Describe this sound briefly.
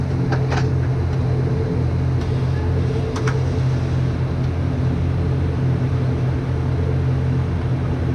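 Steady low drone of an ATR 72's turboprop engines and propellers at taxi power, heard inside the passenger cabin.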